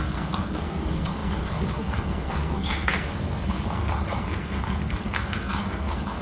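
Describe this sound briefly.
Rabbits chewing leafy green stalks: small, irregular crisp crunches and rustles.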